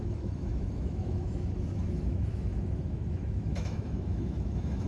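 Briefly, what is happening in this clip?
Freight train of covered hopper cars rolling past: a steady rumble of wheels on rail.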